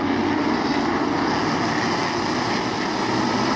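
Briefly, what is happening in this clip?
Continental Tire SportsCar Challenge race cars running past in a pack, many engines overlapping and each rising and falling in pitch as they accelerate and shift, the field getting back up to speed on a restart after a caution.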